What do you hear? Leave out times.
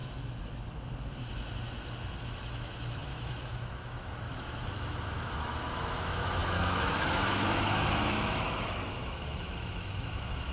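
Slow city traffic heard from inside a car: a steady low engine and road rumble.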